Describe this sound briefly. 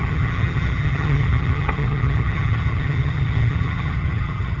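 Wind buffeting the microphone in paraglider flight.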